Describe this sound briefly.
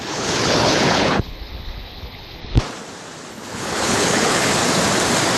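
Mountain stream rushing over boulders in small cascades, a steady rush of white water.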